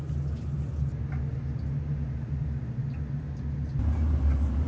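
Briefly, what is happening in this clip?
Steady low hum with scattered clinks and knocks of dishes and utensils being handled during kitchen work.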